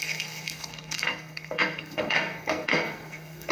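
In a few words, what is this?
tawa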